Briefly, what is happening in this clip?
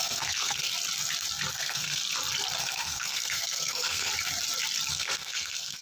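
Marinated chicken pieces deep-frying in hot oil: a steady, dense sizzle of bubbling oil.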